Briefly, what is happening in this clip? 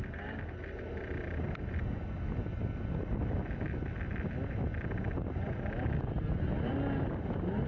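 Several racing snowmobile engines revving at once, their pitch rising and falling as the sleds accelerate and ease off around the track and over jumps.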